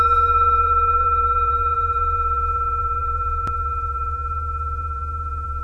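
Tibetan singing bowl struck once, ringing with a clear main tone and several higher overtones that fade slowly, with a gentle wavering in level. A low steady hum runs underneath, and a faint click comes about three and a half seconds in.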